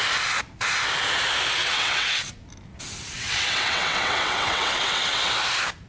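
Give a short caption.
Gravity-feed airbrush spraying opaque black paint at low pressure.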